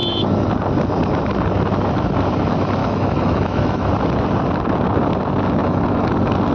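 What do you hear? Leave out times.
Wind buffeting the microphone of a moving scooter, with engine and tyre noise running steadily underneath.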